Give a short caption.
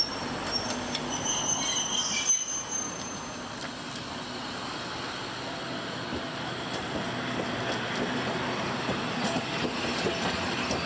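Fukui Railway tram pulling away from the stop and running off along street track, its running rumble fading into the distance.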